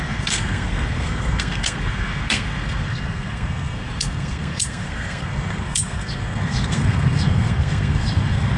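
Sharp clicks and clinks of camping gear being handled, metal hooks on a hanging gear rack among them, about half a dozen spread out, over a steady low rumble.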